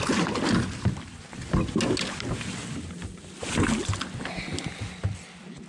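Irregular knocks and clatters of gear being handled in a fishing boat, the loudest a little before four seconds in, over light rustling and a faint steady hum.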